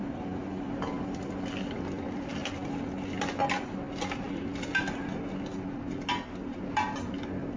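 A metal spoon clinking against a metal cooking pot, a few irregular clinks with a short ring, over a faint steady low hum.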